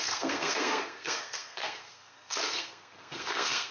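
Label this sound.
stirring batter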